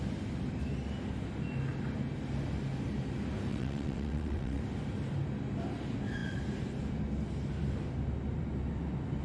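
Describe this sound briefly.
Container freight train wagons rolling past, a steady rumble of steel wheels on rail.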